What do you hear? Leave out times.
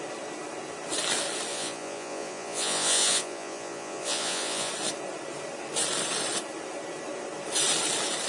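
Electro-etching of a knife's metal side plates, powered by a welding machine: an electrolyte-soaked cotton swab hisses and sizzles each time it is pressed onto the stencilled metal and current flows.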